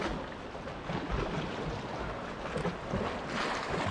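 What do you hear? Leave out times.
Sea water sloshing and splashing around a sea kayak as it is paddled, in irregular splashes, with swell washing against rocks and wind buffeting the microphone.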